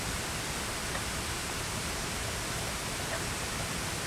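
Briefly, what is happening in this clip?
Steady rushing of water, heard as an even hiss with a deep rumble.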